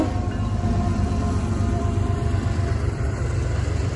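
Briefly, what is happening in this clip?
Diesel freight locomotive air horns sounding chords in several series of short and long blasts, over the low rumble of freight trains passing close by. The sound jumps abruptly between separate clips.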